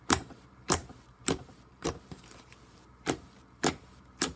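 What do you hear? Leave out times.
Slime being handled: soft wet squishes and clicks.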